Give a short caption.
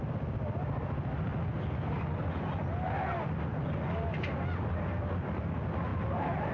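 A telephone bell rings in two short bursts as a call is put through.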